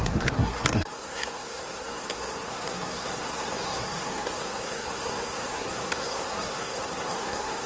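Steady hiss of room tone with a faint steady hum. For about the first second there is low rumbling with a few sharp clicks, which cuts off suddenly.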